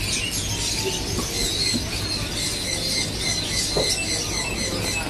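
Background ambience: faint high chirping over a steady low hum, with a soft knock about three and a half seconds in.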